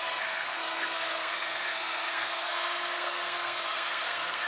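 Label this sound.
bandsaw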